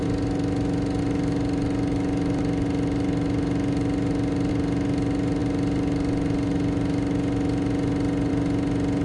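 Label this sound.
hum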